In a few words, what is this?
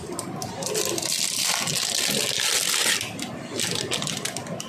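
plastic wrapper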